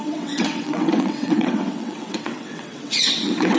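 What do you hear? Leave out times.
Ringneck parakeet pecking and biting at a plastic toy parrot on wheels: irregular beak clicks and taps on hard plastic, with scraping and rattling of the toy as it is pushed about.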